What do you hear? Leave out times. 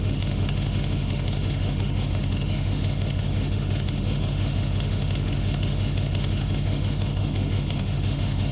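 Muscle car engine idling steadily in a large room, a deep, even throb with no revving.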